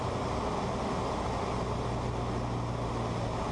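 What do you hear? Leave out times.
Cessna 152's four-cylinder Lycoming engine and two-blade propeller drone loudly and steadily inside the small cockpit.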